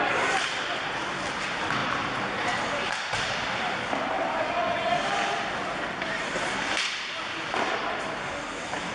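Rink noise during an ice hockey game: spectators' voices, with scattered sharp clacks of sticks and puck. Near the end a referee's whistle blows one steady, high note, stopping play.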